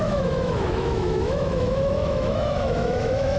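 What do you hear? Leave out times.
FPV quadcopter's brushless motors whining.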